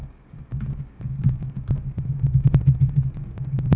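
Typing on a computer keyboard: a quick, irregular run of key clicks with low thuds, a few louder strokes near the end.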